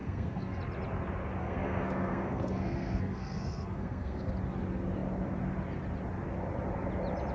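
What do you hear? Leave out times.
Wind blowing steadily.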